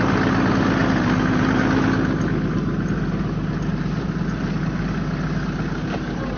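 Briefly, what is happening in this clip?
Mercedes G300's engine running at low speed, heard from inside the cabin.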